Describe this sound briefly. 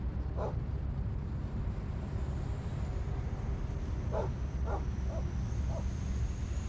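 A dog barking in short, separate barks, in two runs.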